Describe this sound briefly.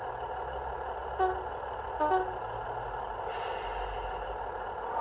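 Class 150 diesel multiple unit sound file on a model train's sound decoder, played through the model's small speaker.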